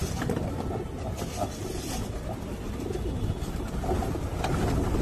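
A flock of rock pigeons cooing while they feed, with wings flapping and a few short sharp sounds now and then, over a steady low rumble.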